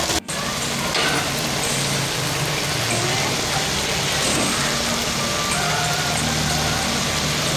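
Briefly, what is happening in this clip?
Shrimp sizzling and bubbling in their juices in a frying pan as the chili-salt sauce cooks down, with a spatula knocking against the pan a few times.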